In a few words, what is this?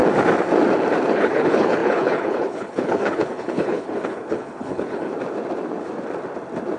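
jet aircraft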